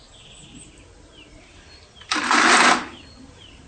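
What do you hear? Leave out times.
Scraping and rustling as a wooden door is handled and pulled away from a brick wood-fired oven's mouth.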